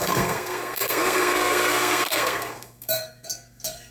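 Electric hand mixer with wire beaters whisking brownie batter in a glass jug. Its motor whine rises about a second in, then winds down and stops about two and a half seconds in, followed by three light knocks.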